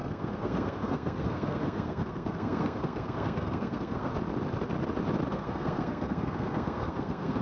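Yamaha Fazer 250's single-cylinder engine running at steady highway cruising speed, mixed with wind rushing over the microphone, an even, unbroken noise.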